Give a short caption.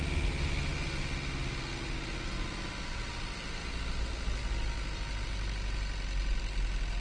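Hino Liesse bus's J05D 4.7-litre four-cylinder diesel running under way: a steady engine drone with a high whine.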